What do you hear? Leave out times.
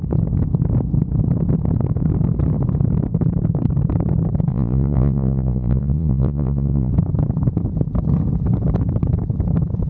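Touring motorcycle cruising: a steady low engine rumble mixed with wind buffeting on the microphone.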